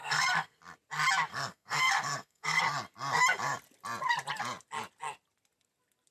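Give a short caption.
Flock of domestic geese, white Linda and grey Kholmogory geese, honking over and over in short calls.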